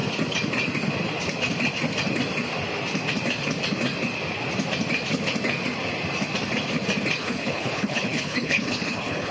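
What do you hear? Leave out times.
Indian Railways passenger coaches of the Sabarmati Express passing at speed through a station, wheels on the rails making a steady rapid clickety-clack over a continuous rumble.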